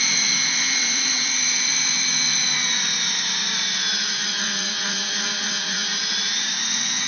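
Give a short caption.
Dremel rotary tool running at high speed with a small wheel held against a boxwood-and-brass folding rule.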